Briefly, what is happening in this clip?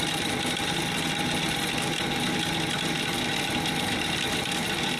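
Industrial boiler return running steadily: a constant mechanical hum with a held whine-like tone and a fine, continuous crackle of small ticks.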